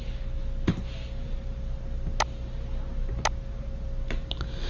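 Computer mouse clicking: about six single clicks spaced a second or so apart, the last two close together, over a faint steady electrical hum.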